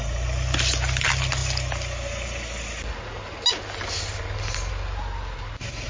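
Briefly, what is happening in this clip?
Car tyres rolling slowly over toy cars, which crack and crunch as they break under the weight. Bursts of snapping come in several separate rounds, over the low steady rumble of the car.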